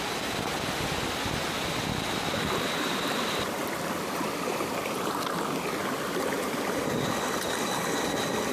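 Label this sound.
stream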